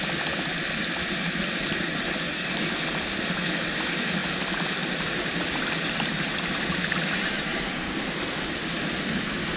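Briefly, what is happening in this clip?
Steady faint outdoor hiss with no clear single source.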